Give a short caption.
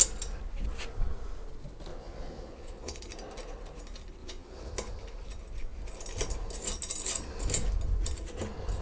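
Small metal clinks, clicks and scrapes as a U-clip and its bolt are worked into place by gloved hands to clamp a chainwheel onto a gearbox handwheel, with dull bumps of the parts being handled.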